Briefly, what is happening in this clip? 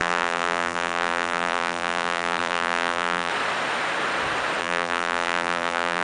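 Creek water rushing steadily over a shallow rocky riffle, an even unbroken rush.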